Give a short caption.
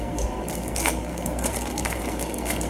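Plastic lollipop wrapper being peeled off by hand, crinkling in faint, scattered small crackles.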